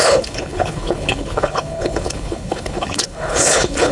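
Close-up chewing of a mouthful of spicy stir-fried food, with small wet mouth clicks. Twice there is a breathy puff of air, the second one near the end blown out through pursed lips.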